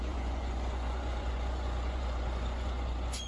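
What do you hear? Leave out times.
Fire engine's diesel running at a low steady speed.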